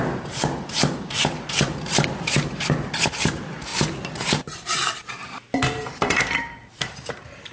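Chinese cleaver slicing ginger on a wooden chopping block, about four chops a second for the first half. A few scattered knocks follow, then near the end a steady hiss of water running from a kitchen tap.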